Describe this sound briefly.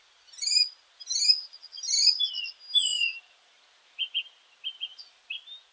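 Birdsong.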